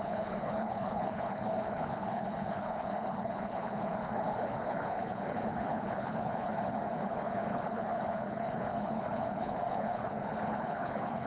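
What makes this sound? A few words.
turboprop engine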